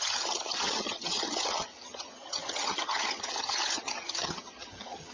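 Plastic trading-card pack wrapper crinkling in irregular bursts as hands open it and handle the cards. It settles down near the end.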